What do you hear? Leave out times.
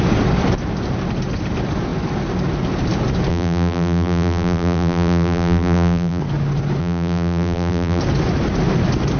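Vehicle engine and tyre noise heard from inside the cab while driving on a wet road, a steady low hum under road hiss.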